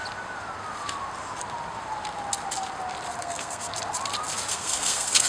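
A distant siren wailing: one clean tone sliding slowly down over about four seconds, then rising again near the end. Light ticks and scuffs of steps on the icy driveway sit underneath, with a sharper one near the end.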